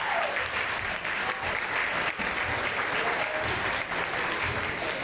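Audience applauding: sustained, dense clapping from a large crowd, with a cheer trailing off at the start.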